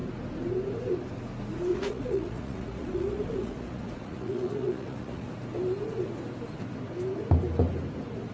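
Black fancy pigeons cooing during a strutting, crop-puffed display: a short rising-and-falling coo about once a second, over and over. A dull low bump sounds about seven seconds in.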